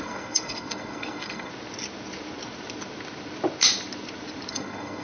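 Small metal ring and folded mount plate clicking and clinking as they are handled and fitted together by hand: scattered light ticks, then one sharp metallic click about two-thirds of the way through.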